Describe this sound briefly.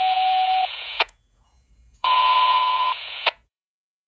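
Fire dispatch alert tones: a lower steady tone.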